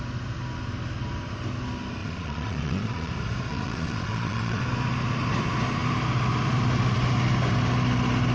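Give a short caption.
Alishan Forest Railway diesel locomotive hauling a Zhongxing passenger train slowly past.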